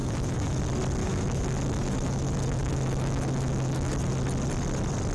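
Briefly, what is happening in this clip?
Yuneec Typhoon Q500+ quadcopter's motors and propellers running with a steady low hum and a constant high hiss.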